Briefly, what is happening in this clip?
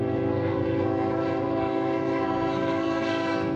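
BNSF GE ES44DC diesel locomotive sounding its air horn in long blasts with short breaks.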